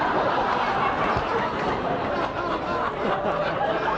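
Studio audience laughing, many voices together at a steady level.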